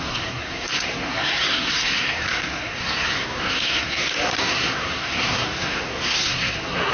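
Handling noise: scattered sharp clicks and snaps, a few seconds apart, with soft rustling between.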